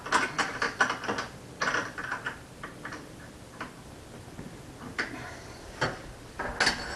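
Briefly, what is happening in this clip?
Scattered small metallic clicks and clinks of hardware handled by feel inside a fiberglass boat's bow: nuts and a backing plate being fitted onto a bow eye's threaded studs.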